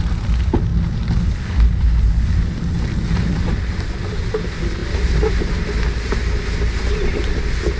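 Wind buffeting the front-mounted action camera's microphone, mixed with the tyre and road rumble of a gravel bike being ridden. A steady low noise, with a few faint ticks and, in the second half, faint wavering squeaks.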